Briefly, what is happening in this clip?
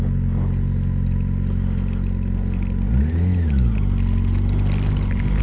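Yamaha FZ6 motorcycle's inline-four engine running at low revs, low in level.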